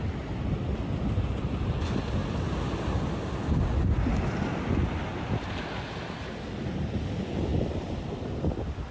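Surf breaking and washing up a sandy beach, with wind buffeting the microphone in gusts that are strongest about halfway through.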